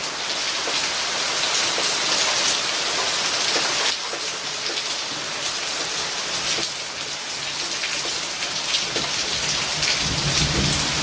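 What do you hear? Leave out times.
Heavy thunderstorm downpour: a steady loud hiss of rain.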